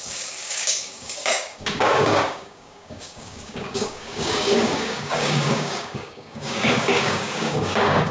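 Wooden skirting boards handled on a work table: scattered knocks and wood rubbing on wood as a board is shifted and an offcut is set against it, with a louder clatter about two seconds in.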